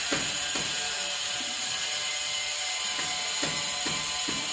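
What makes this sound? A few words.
knocking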